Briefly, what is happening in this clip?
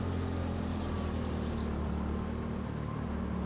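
Go-kart engine running hard, heard from the driver's seat, its pitch rising and falling over and over as the kart accelerates down the straights and slows into the corners.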